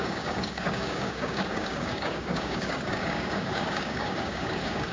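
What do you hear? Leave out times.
Kemroc hydraulic drum cutter on an excavator, its pick-studded drums grinding through rock and concrete, with the excavator's engine running.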